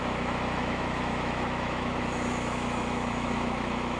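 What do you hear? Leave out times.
Small gasoline engine of a Woodland Mills portable bandsaw mill running steadily under load as the band blade saws through a log.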